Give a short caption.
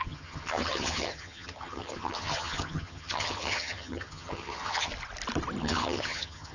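Kayak paddling: the paddle blade dipping and pulling through the water in irregular splashing strokes.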